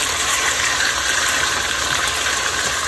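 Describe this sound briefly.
Beef meatballs sizzling steadily in hot oil as they sear in a pot, while a wooden spoon turns them.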